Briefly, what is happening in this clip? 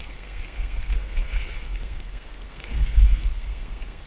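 Wind buffeting the microphone in uneven gusts, over a steady hiss of skis turning through deep powder snow.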